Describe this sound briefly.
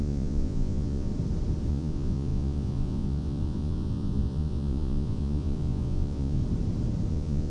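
Monroe Institute Hemi-Sync binaural-beat audio.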